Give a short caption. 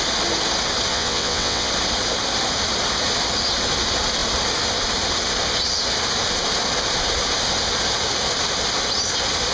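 Steady rushing hiss of water pouring into an enclosure pool.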